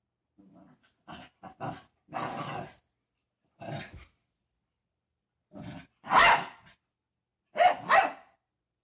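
Dogs play-fighting, giving a string of short barks and growls: a low growl about half a second in, then about eight sharp barks in clusters, the loudest a little before the final two.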